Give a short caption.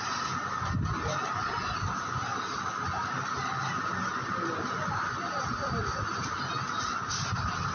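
A metal spoon stirring and scraping dry semolina and sugar around a nonstick kadai as the mixture dry-roasts on the stove.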